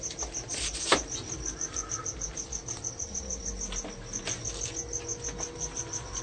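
A cricket chirping in an even, unbroken train of high pulses, about five a second. A single sharp click comes about a second in.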